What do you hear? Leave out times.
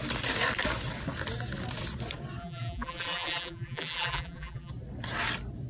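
Rustling and scraping handling noises in several short bursts.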